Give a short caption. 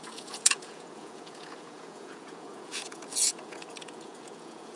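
Light clicks, taps and rustles of objects being handled on a desk, over a steady room hum.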